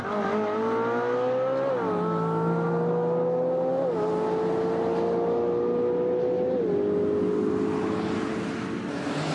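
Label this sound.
sports car engine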